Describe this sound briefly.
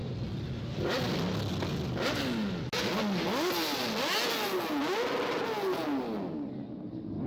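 Sportbike engine revved over and over.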